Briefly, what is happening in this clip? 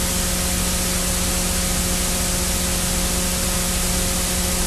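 Steady hiss with a low, unchanging hum: the noise floor of an old film transfer, with no other sound.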